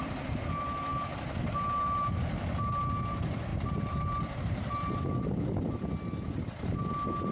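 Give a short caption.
Dump truck's Caterpillar C12 six-cylinder turbo diesel running as the truck manoeuvres.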